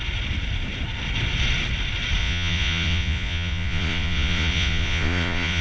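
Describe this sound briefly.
Steady wind buffeting a GoPro's microphone on an exposed snowy ridge: a low rumble under a constant hiss.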